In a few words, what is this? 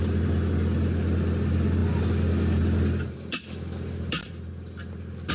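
engine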